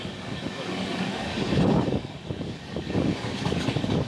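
Passenger train coaches rolling past close alongside the platform: a continuous rumble of wheels on rail with uneven heavier surges, the loudest about two seconds in.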